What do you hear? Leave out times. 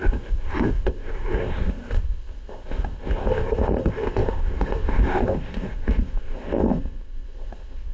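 Muffled knocks and clicks over a steady low rumble, heard through a camera submerged under the ice.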